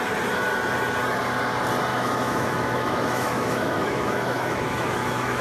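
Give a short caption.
RedMax backpack leaf blower's two-stroke engine running steadily at a constant pitch, with air rushing from the blower tube.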